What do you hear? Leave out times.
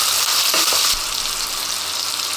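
Diced streaky pork-belly bacon sizzling steadily in a frying pan, with a run of about eight sharp knocks from a knife chopping garlic on a wooden cutting board, and a few more knocks later.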